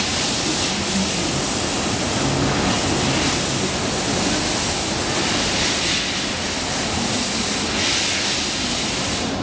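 Loud, steady hiss of rushing air that cuts in abruptly, swells and eases every couple of seconds, and fades out near the end.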